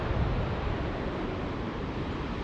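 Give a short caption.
Wind blowing across the microphone.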